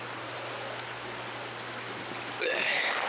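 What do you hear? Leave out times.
Steady rushing of a mountain creek, an even hiss with no breaks.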